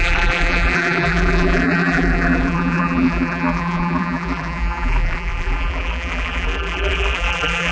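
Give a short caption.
Road traffic going by on a street: vehicle engine and tyre noise that swells and fades several times as cars pass, over a steady low rumble.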